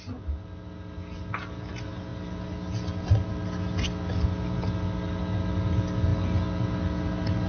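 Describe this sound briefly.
A steady hum of several tones over a low rumble, with scattered knocks and clicks.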